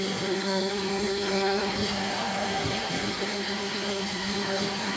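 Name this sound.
CNC router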